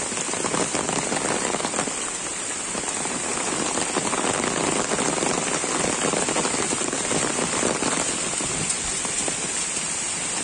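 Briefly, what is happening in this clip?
Steady rain falling on leaves, grass and waterlogged ground, a dense even hiss that swells and eases a little.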